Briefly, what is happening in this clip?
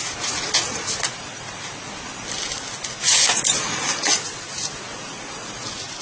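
Scissors snipping cardstock paper.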